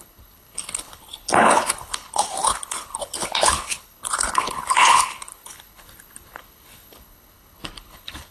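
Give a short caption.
Hands squeezing, squishing and stretching slime, making irregular sticky crackles, clicks and squelches that come in bursts.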